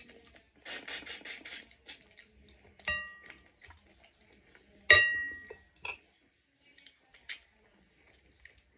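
A metal spoon and fork clink against a ceramic soup bowl: two ringing clinks about two seconds apart, the second the loudest, with a few lighter taps afterwards. About half a second in there is a brief rapid rattle.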